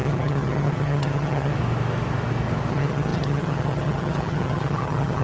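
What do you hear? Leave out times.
Steady low hum of food-truck generators running.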